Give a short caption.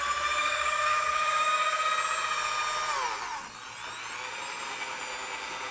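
Corded electric drill with a metal mixing rod running in a bucket of thick liquid soap, whipping it to froth.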